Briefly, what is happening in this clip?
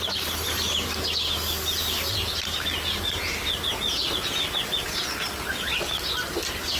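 Outdoor ambience of small birds chirping.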